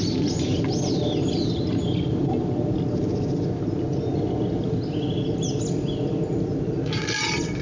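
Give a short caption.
Birds calling over a steady low rushing outdoor noise.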